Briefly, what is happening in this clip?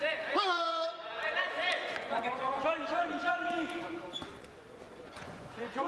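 Players shouting and calling to each other across an echoing indoor five-a-side pitch, with the ball thudding off feet and the boards now and then.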